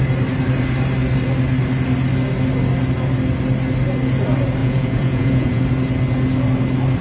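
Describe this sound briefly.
A steady low hum with a faint high whine held on one note, unchanging in level.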